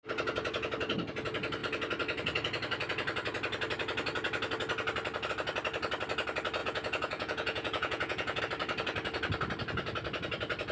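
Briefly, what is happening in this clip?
Small wooden river ferry's inboard engine running steadily under way, a fast, even chugging of rapid pulses over a steady hum.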